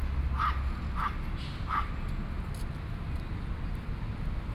林森公園, Taipei City - Night park
Pedestrian, Traffic Sound, Dogs barking, Traffic Sound, Environmental sounds
Please turn up the volume a little
Binaural recordings, Sony PCM D100 + Soundman OKM II